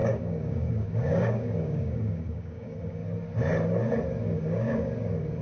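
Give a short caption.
GMC Sierra 1500's 5.3-litre V8 breathing through a Kinney's Tunnel Ram true-dual performance exhaust with quad tips, revved again and again in short blips from idle, each rev rising and falling back in pitch.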